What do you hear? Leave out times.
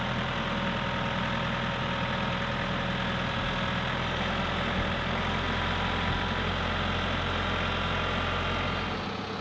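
Compact tractor engine running steadily at a low, even speed.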